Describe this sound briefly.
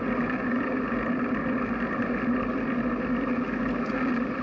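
Steady riding noise from a camera mounted on a bicycle rolling along pavement: wind on the microphone and tyre noise, with a constant hum that does not change in pitch or level.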